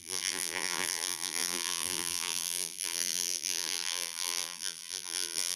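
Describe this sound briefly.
Cardboard cornstarch box being torn and peeled off a solid block of cornstarch.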